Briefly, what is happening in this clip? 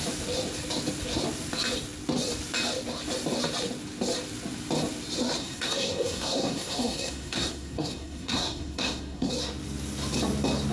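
Sliced garlic and shallots sizzling in hot oil in a metal wok as they fry toward golden and crisp.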